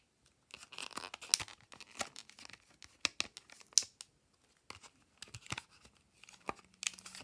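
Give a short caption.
Thin clear plastic blister tray crinkling and crackling in irregular bursts with short pauses, as soft yellow sticks are pressed out of its pockets.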